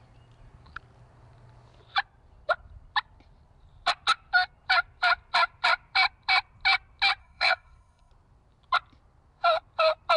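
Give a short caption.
Woodhaven Ninja Venom three-reed diaphragm mouth call, with a snake-tongue top reed, blown to imitate a hen turkey: a few single notes.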